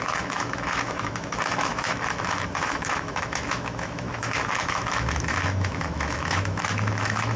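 Plastic 3x3x3 Rubik's cube being twisted by hand: an irregular run of quick clicks and rattles from its turning layers, several a second.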